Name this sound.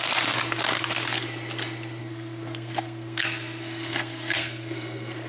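card pack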